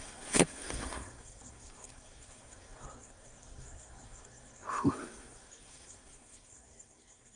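Insects chirping in a steady, high, fast-pulsing trill. A sharp knock comes about half a second in, and a short sound falling steeply in pitch comes about five seconds in.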